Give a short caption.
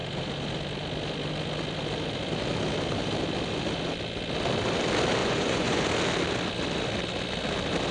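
Track T-800CDi diesel motorcycle's three-cylinder turbodiesel engine pulling away from standstill and accelerating gently, its note slowly rising in pitch and loudness.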